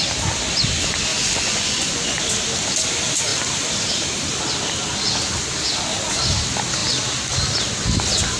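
A bird repeating a short, high, slightly falling chirp every half second or so, faint over open-air background noise. A few sharp clicks and soft thumps come in between, the loudest click a little under three and a half seconds in.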